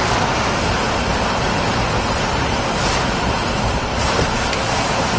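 Hurricane-force wind and driving rain buffeting a moving car, heard from inside the cabin: a loud, steady rushing noise with a heavy low rumble.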